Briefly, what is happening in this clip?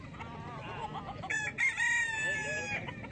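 Gamecock rooster crowing.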